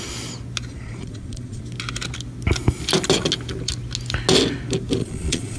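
Hard plastic parts of a transforming robot action figure clicking and ticking as its shoulder joints are rotated and flipped out by hand: a quiet first half, then a run of short sharp clicks in the second half.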